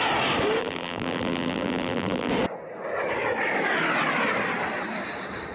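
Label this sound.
missile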